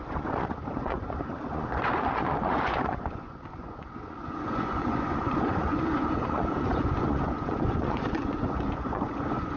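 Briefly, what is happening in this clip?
Mondial E-Mon Rigby electric scooter riding along: wind buffeting the microphone and tyre noise over paving stones, with a faint steady whine underneath.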